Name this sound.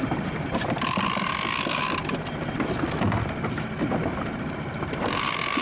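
fishing reel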